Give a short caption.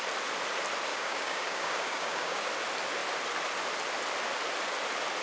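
Shallow alpine stream running over rocks and cobbles: a steady, unbroken rush of water.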